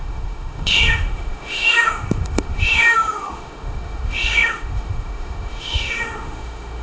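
Male cat meowing five times, each call drawn out and rising then falling in pitch: a tom's mating call to a female in heat.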